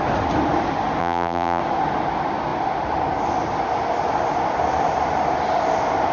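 Cabin noise of a Kawasaki-CSR Sifang C151B metro train running through a tunnel: a loud, steady rumble of wheels on rail. Near the end, a few thin, steady high tones come in over the rumble.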